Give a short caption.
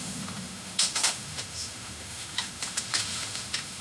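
Scattered sharp plastic clicks and taps as the IBM ThinkPad T40's keyboard is worked back into place in the laptop's frame.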